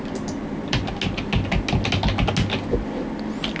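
Computer keyboard typing: a quick run of keystrokes starting about a second in and lasting about two seconds, as a short name is typed into a text field.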